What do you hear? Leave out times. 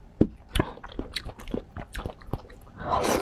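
Close-up slurping and chewing of thick, saucy stir-fried rice noodles: wet mouth clicks and smacks in bursts.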